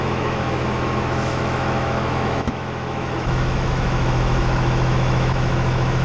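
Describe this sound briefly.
Engine driving a Trioliet Gigant 700 self-loading feed mixer, running steadily with a low hum whose pitch and level shift several times as the load changes.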